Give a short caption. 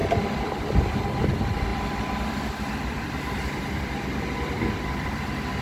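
A steady mechanical hum with a faint high tone.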